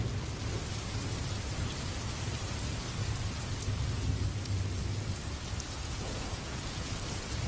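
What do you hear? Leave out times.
Steady rain with a continuous low rumble of thunder: a thunderstorm ambience.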